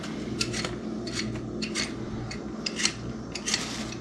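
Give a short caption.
Handheld vegetable peeler scraping the skin off a potato in short, irregular strokes, over a low steady hum.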